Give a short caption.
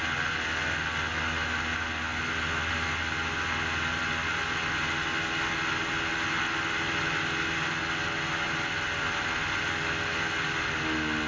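Airboat engine and propeller running steadily at travelling speed, loud and close.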